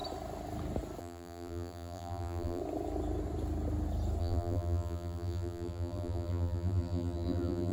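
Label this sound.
mechanical hum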